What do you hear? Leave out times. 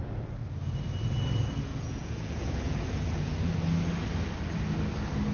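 Road traffic noise.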